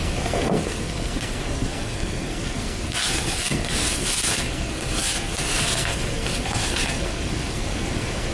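Paper rustling and crinkling for a few seconds, starting about two and a half seconds in, with a single knock about half a second in.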